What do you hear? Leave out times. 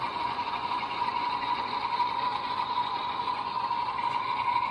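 OO gauge model diesel train running on the layout.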